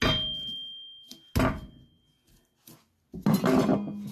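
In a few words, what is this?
hacksaw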